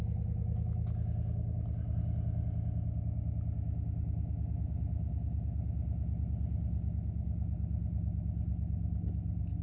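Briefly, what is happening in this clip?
Chevrolet Silverado's 6.2-litre V8 idling steadily, shortly after a cold start, through a Flowmaster 40 Series muffler with the exhaust flapper valve deleted and the stock catalytic converters kept. The sound is low, even and loud at the tailpipe.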